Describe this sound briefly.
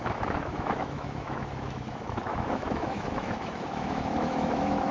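CFMOTO 300SR motorcycle's single-cylinder engine running under way, its pitch rising and falling as the revs change, with wind buffeting the microphone.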